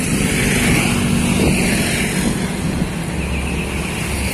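Steady road traffic noise, vehicle engines running with a low hum.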